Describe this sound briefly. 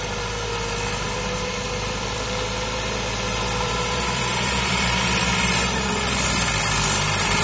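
Massey Ferguson 260 tractor's diesel engine working hard as it hauls a heavily loaded trolley, growing steadily louder as it approaches, with a whine over the engine note that wavers slightly in pitch.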